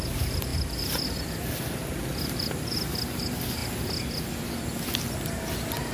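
Outdoor rural ambience: short high chirps repeating in quick groups through the first half, fading out about halfway, over a steady low rumble.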